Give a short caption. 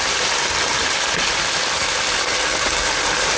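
Chicken breasts, mushrooms, onions and bell peppers sizzling in a nonstick frying pan while a wooden spatula stirs them.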